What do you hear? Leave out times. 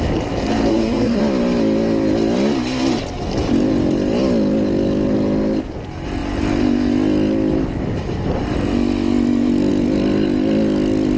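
2019 Honda Monkey 125's single-cylinder engine, breathing through an aftermarket MNNTHBX intake, revving up and easing off again and again under way.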